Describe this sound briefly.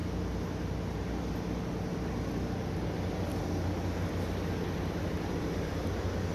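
Oil drilling rig machinery running.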